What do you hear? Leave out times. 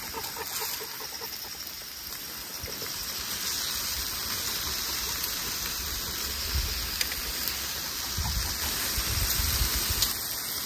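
Outdoor ambience: a steady, even hiss.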